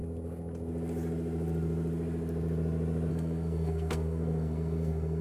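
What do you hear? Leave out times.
Nissan GT-R R35's twin-turbo V6 idling steadily.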